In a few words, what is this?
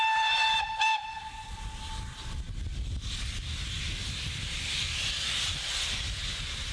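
steam locomotive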